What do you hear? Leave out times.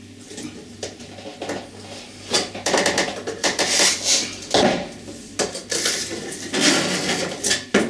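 A steel flat scraper prising a uPVC glazing bead out of a door frame: irregular sharp plastic clicks and knocks with stretches of scraping as the stiff bead is worked loose and pulled free.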